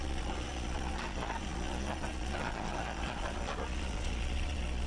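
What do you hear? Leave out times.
A machine's engine running steadily.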